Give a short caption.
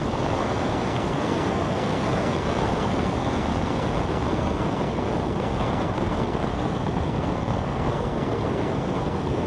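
Steady driving noise from a moving vehicle: engine, road and wind noise without a break.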